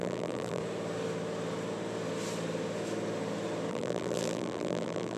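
Steady machine hum made of several even tones, with a few faint short hisses.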